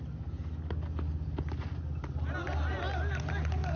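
Outdoor cricket-ground sound during a delivery: a steady low hum with a few sharp knocks. Excited voices rise from about two and a half seconds in.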